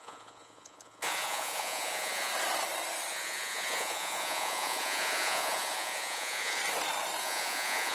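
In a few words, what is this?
hand mixer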